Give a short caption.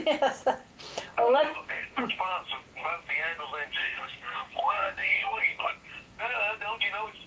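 People talking over a telephone-quality call line, voices thin and cut off in the treble, with short gaps between phrases.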